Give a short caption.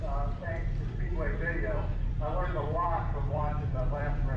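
Mostly speech: a man talking without pause, heard from inside a car, over a steady low rumble.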